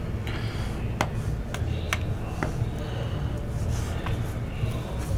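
Several sharp, separate clicks and taps of a clear hard plastic card holder being handled, over a steady low hum.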